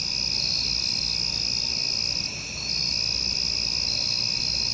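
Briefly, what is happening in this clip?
Night-time chorus of insects.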